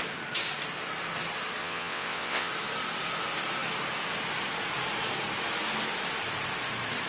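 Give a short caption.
A cleaver chopping a cooked duck on a wooden chopping block.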